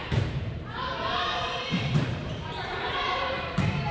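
A volleyball being struck a few times during play, sharp hits that ring in a reverberant gymnasium, with raised voices of players and onlookers calling out throughout.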